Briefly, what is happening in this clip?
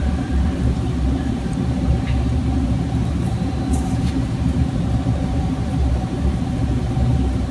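Steady low room rumble with a faint steady hum above it, unchanging throughout; no distinct event stands out.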